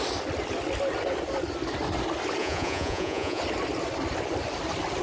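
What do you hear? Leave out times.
Small waves of the Adriatic Sea lapping and washing on a sandy shore, a steady wash of water.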